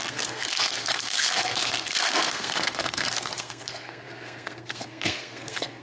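Foil wrapper of a Panini Contenders hockey card pack crinkling as it is torn open and the cards are pulled out, for about four seconds. Two short taps follow near the end as the cards are handled.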